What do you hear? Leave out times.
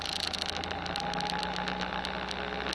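Rental go-kart engine running steadily, heard from an onboard camera on the kart, with scattered short crackles of wind and rattle on the microphone.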